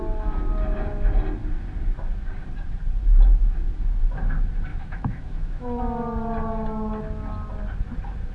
Biliakiemis, Lithuania, the barbed wire
contact microphone on a loop of barbed wire found in a meadow
3 August